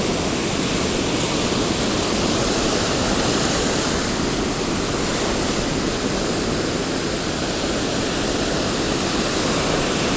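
Surf breaking and washing up a sandy beach, a steady rushing noise mixed with wind rumbling on the microphone.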